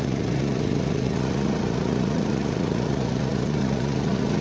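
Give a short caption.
Peque-peque boat's small long-tail outboard engine running steadily under way.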